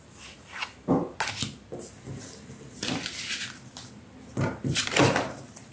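Oracle cards being laid and slid onto a cloth-covered tabletop: a few faint rustles and soft taps, scattered over several seconds.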